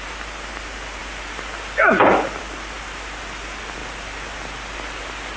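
Steady hiss of an old film soundtrack, broken about one and a half seconds in by one short, loud vocal sound from a man, a brief wordless outburst.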